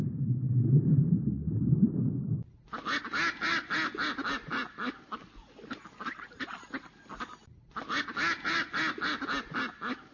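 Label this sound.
duck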